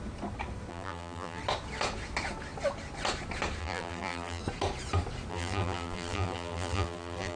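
Hand pump on a Motive Products brake power bleeder being stroked to pressurise the system to about 15 psi: a series of about a dozen sharp clicks and knocks, roughly two a second.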